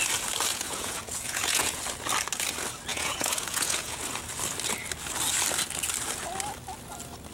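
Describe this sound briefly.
Cauliflower leaves rustling and crackling as they are handled and bent back around the head, with a few faint chicken clucks.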